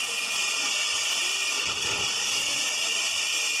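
Motor-driven roller wheels of a robot ball-pickup prototype spinning steadily, giving a continuous high whir.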